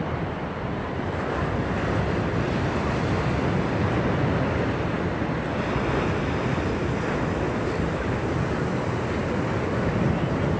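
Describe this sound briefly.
Sea surf breaking and washing over a rocky shore, a steady rush, with wind on the microphone.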